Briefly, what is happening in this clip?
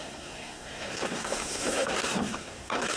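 Cardboard model-kit boxes handled and shuffled by hand: irregular rustling, sliding and light knocks and taps.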